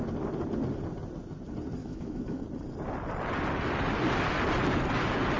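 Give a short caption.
Wind rushing over the rider's microphone together with the running roar of a Bolliger & Mabillard inverted coaster train on its steel track.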